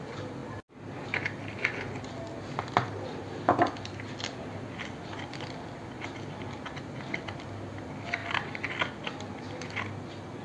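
Fingers prying open slit green chillies and pulling out the seeds: faint crackles and small clicks of chilli skin and seeds. They come in a cluster a second or so in and again about eight seconds in.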